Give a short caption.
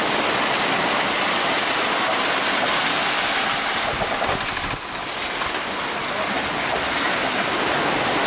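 Rushing water and breaking waves along the hull of a Bavaria 34 sailing yacht reaching at nearly 10 knots, with gusty wind buffeting the microphone.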